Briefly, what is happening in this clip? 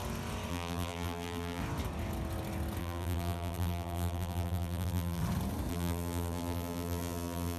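Drag-racing car engines revving at the starting line, pitch rising and falling.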